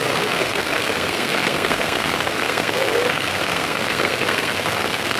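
Steady heavy rain falling, an even continuous hiss.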